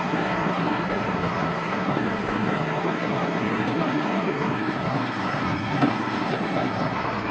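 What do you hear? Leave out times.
Fire engine's engine running steadily at idle: a low, even hum. It comes in several short takes joined by abrupt cuts that change its loudness and pitch.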